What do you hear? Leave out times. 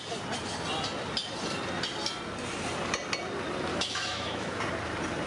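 Steel serving spoon scraping and knocking against a large metal pot while biryani rice is scooped out.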